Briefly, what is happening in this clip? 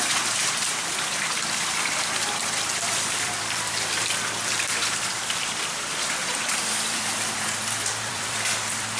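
Water splashing and trickling as live sweetfish (ayu) are scooped with a landing net from a holding tank and dropped into a bucket of water, with many scattered small splashes. A steady low hum runs underneath.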